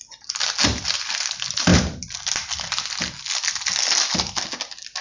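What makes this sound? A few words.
plastic wrapper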